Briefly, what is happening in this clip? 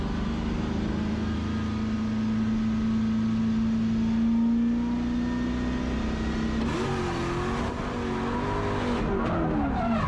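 V8-swapped BMW E30 drifting on track, heard from inside the cabin.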